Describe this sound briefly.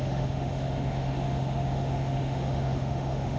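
Single-engine light aircraft's engine and two-blade propeller droning steadily in flight: a strong, even low hum with many steady overtones.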